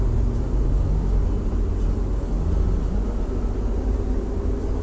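Peugeot 308 driving along, heard from inside the cabin: a steady low rumble of engine and road noise.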